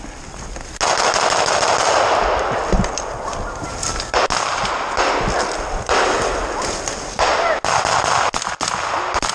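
Rifle gunfire from several rifles: sharp single shots, a quick cluster about a second in, scattered shots through the middle, and a dense string of shots near the end.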